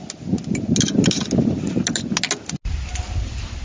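Metal spoon and knife clinking and scraping against a plate as charred skin is peeled off grilled vegetables, in quick irregular clicks. It stops short about three seconds in, giving way to a low rumble.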